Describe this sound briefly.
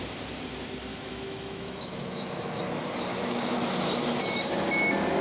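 Transport for Wales Class 197 diesel multiple unit standing at the platform with its engine running.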